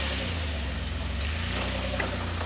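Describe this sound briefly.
Suzuki Grand Vitara's 2.7 V6 engine revving up and down over and over as the vehicle is driven hard.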